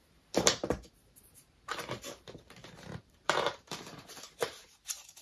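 Folded cardstock accordion pieces being handled: several short bursts of paper rustling and crinkling, with a light knock as a small plastic glue bottle is set down on the scoring board.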